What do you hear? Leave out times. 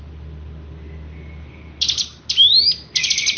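Hill prinia (ciblek gunung) singing.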